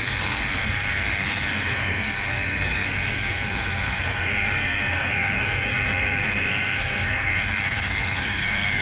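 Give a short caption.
Kemei cordless electric hair trimmer running with a steady buzz as its blade is worked over chin stubble.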